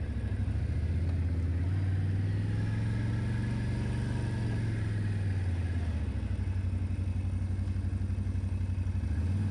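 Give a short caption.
ATV engine running under load, its pitch rising and falling again and again as the throttle is opened and eased, over a steady low drone.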